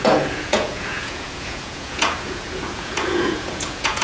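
A few short, sharp clicks at uneven spacing in a quiet room. The first one, just after the start, is the loudest.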